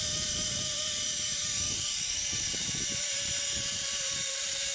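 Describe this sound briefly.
A loud, steady mechanical whirring whine with a hissing rush over it, its pitch slowly falling.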